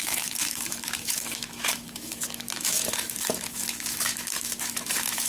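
Foil biscuit wrapper being crinkled and torn open by hand: a continuous run of sharp crackling.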